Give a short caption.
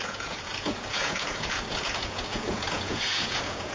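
Puppies scuffling and tussling on a soft blanket: an irregular run of soft knocks, scrapes and rustles.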